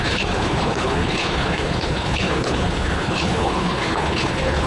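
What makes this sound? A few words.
clock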